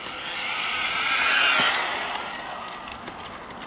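Small brushless-motor RC car (MJX Hyper Go H14MK on a 3S LiPo) making a high-speed run: its motor whine and tyre noise grow louder to a peak a little before halfway, then fade as it passes and moves away.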